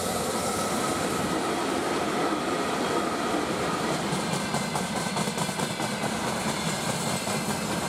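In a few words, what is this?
freight train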